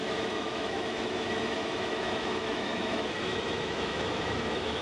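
Jet engines of taxiing airliners at idle thrust: a steady rushing hum with a thin high whine held above it, the whine fading near the end.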